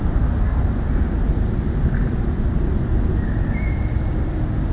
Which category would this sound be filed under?
Soundscapes > Nature